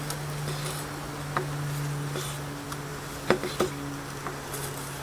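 A knife cutting bratwurst into bite-size pieces, with a few sharp taps on the cutting board, over a steady low buzzing hum.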